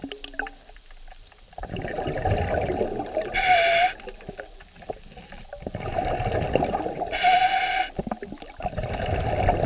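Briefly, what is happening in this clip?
A swimmer's breathing heard underwater through the camera.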